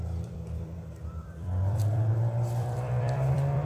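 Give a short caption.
A racing vehicle's engine runs steadily on a dirt track.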